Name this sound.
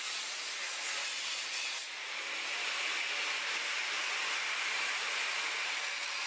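angle grinder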